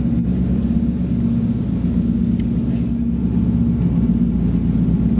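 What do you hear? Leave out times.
Wright R-3350 radial piston engines and propellers of a Douglas DC-7B, heard from inside the cabin as a steady drone on final approach.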